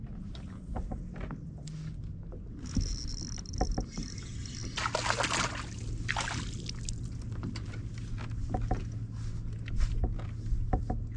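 Kayak fishing sounds: scattered small knocks of tackle against the kayak's hull and a short high whir of a fishing reel about three seconds in. A loud hiss follows about five seconds in, and a low steady hum starts just before it.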